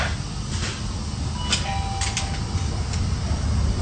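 A handful of short, light clicks and clinks as a motorcycle clutch hub is worked off its shaft and handled, over a steady low hum.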